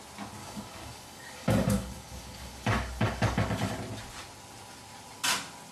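Kitchen clatter of hard objects being handled: a sharp knock about one and a half seconds in, a quick run of clattering knocks about a second later, and one more knock near the end.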